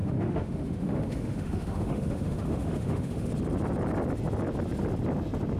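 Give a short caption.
Steady low wind rumble buffeting the microphone, with indistinct voices in the background.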